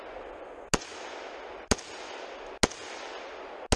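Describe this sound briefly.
A shot-timer beep.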